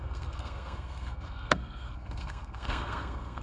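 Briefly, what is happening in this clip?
Old porch boards being pulled loose by hand.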